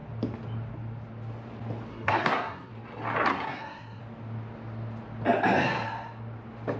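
Wooden boards of a furniture dolly clattering as they are handled and set down on the garage floor: three loud clatters, the last and longest near the end, with a few lighter knocks. A steady low hum runs underneath.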